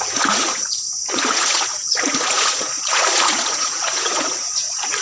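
Footsteps splashing and squelching through shallow creek water and mud, a soft wet step about once a second.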